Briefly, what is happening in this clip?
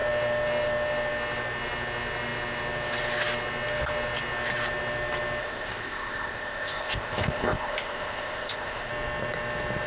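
Steady faint electrical hum.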